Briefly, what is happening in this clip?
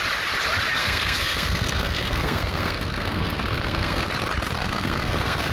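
Wind rushing over the microphone with the road rumble of a moving vehicle, heard from its open back.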